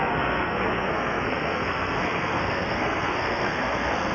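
Steady rushing hiss of a hydraulic check valve's ultrasound, picked up by an Ultraprobe 2000 contact probe and converted to audible sound in its headphones. It starts abruptly and is the kind of rushing used to detect fluid bypassing a check valve.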